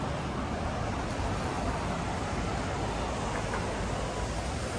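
Steady street traffic noise: a continuous wash of vehicles running past, with no single event standing out.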